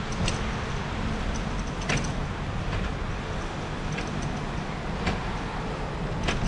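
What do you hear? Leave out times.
Cycling through traffic: a steady wind rumble on the microphone and road noise, with scattered rattling clicks.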